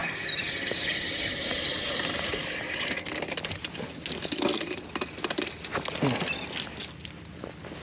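Clicks, knocks and rattles of a small speckled trout being handled on a boat deck and thrown back, coming thickest in the middle, over a steady hiss at the start.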